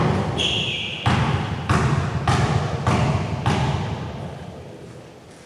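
Basketball dribbled on a gym floor: about seven bounces roughly two-thirds of a second apart, echoing in the hall and fading toward the end, with a brief sneaker squeak on the floor just after the first bounces.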